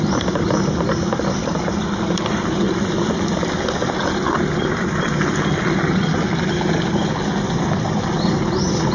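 Steady outdoor background noise with a few sharp clicks and short, high rising chirps about half a second in and again near the end.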